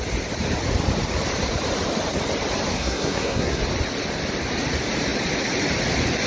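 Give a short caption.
Sea surf breaking and washing over a pebble and rock shore, with wind on the microphone.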